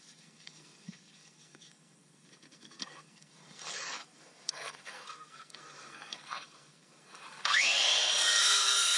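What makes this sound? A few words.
saw, hammer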